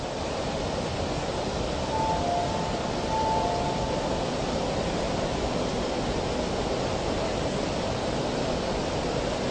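MTR Kwun Tong Line train pulling into an underground platform behind platform screen doors: a steady low rumble, with a few brief faint tones about one and a half to three and a half seconds in.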